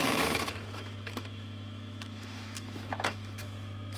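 Industrial sewing machine's motor humming steadily at rest, with a short rustle of heavy fabric being handled at the start and a couple of faint clicks later on.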